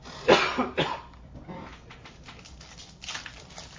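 A person coughs twice in quick succession, then trading cards and foil pack wrappers rustle and click as they are handled.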